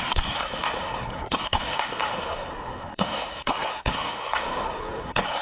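Handgun shots: about eight sharp cracks, unevenly spaced and several in quick pairs, with fainter cracks in between.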